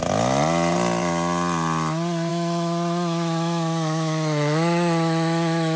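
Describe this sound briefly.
Two-stroke chainsaw cutting into a dead cottonwood trunk for a felling cut.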